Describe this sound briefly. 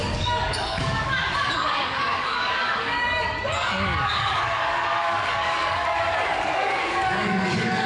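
Volleyball bouncing and being hit on a hardwood gym floor, with players' and spectators' voices echoing steadily around the gym.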